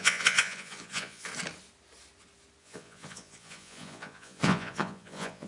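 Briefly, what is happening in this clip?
Hard plastic parts of a Siemens tumble dryer's drain pump assembly and hoses being handled, with irregular clicking, knocking and scraping.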